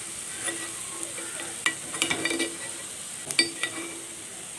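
A spoon scraping and clicking against a non-stick kuzhi paniyaram pan in a handful of short knocks as fried onion balls are lifted out of their cups, over a faint steady sizzle of hot oil.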